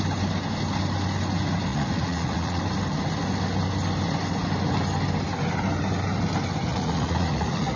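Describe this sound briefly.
Kubota DC-70 Plus rice combine harvester's diesel engine running steadily as the machine moves through the field harvesting rice, a continuous low mechanical drone.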